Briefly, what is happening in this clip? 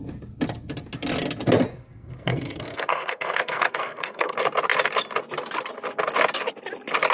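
Ratchet socket wrench clicking as it loosens the bolts of the mower deck's guide (idler) pulleys. A few scattered clicks and knocks come first.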